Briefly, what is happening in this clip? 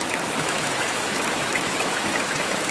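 Waterfall: a steady, unbroken rush of falling water with fine splashing.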